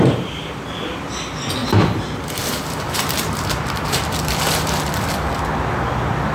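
Two sharp knocks of kitchenware, a little under two seconds apart, then a couple of seconds of light clicking and crackling over a faint steady hum.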